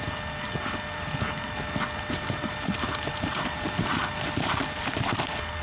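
Hoofbeats of a horse loping on a dirt arena, a quick run of dull thuds that grows louder and is loudest about four and a half to five and a half seconds in.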